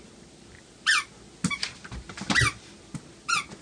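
Squeaky rubber ball dog toy being squeezed: about four short squeaks, each falling in pitch, roughly a second apart, with a soft knock near the middle.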